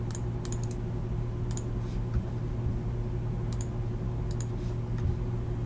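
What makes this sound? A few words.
computer clicks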